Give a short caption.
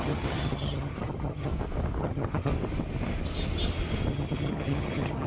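Street traffic noise picked up from a moving vehicle: a loud, steady rumble of engines and road, with wind buffeting the microphone.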